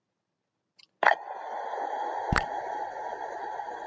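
Dead silence, then a steady hiss of background noise cuts in abruptly with a click a little over a second in, with a single sharp knock about halfway through.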